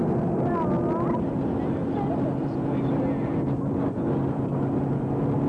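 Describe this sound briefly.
Coach bus engine droning steadily, heard from inside the moving bus; its pitch shifts slightly a few times.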